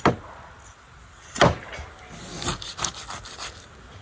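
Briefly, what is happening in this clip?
A large knife trimming skin off a raw beef leg on a wooden cutting board.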